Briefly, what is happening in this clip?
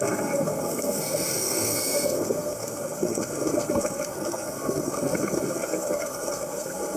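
Scuba regulator breathing heard underwater.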